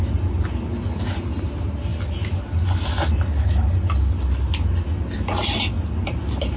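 Eating noises: a metal fork scraping and clinking against stainless steel plates of noodles, with chewing, in a few brief bursts over a steady low hum.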